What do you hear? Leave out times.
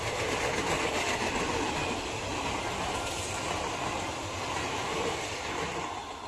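Indian Railways passenger express coaches rolling past close by, the wheels clattering over the rails in a dense, steady din.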